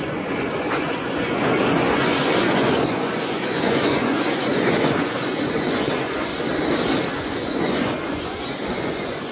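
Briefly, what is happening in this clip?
Electric RC monster trucks running hard on loose dirt: motors whining, rising and falling with the throttle, over a steady noise of tyres churning the ground.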